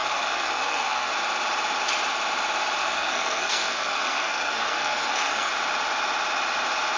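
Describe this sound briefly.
Wire stripping and crimping machine running with a steady mechanical hum, with a few faint clicks.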